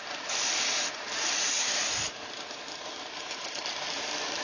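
Airbrush spraying paint in short bursts of hissing air, three in about the first two seconds, each under a second long. After that only a fainter steady hiss remains.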